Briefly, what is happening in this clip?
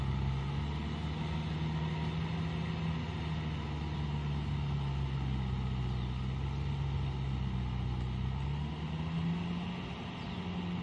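Kubota tractor's diesel engine working a tiller through a flooded, muddy field.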